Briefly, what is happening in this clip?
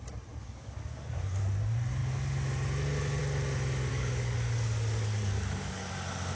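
Jeep Grand Cherokee's engine running at low revs as the SUV crawls down a steep dirt slope and across grass.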